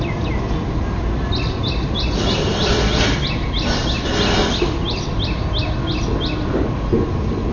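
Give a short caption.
A bird calling.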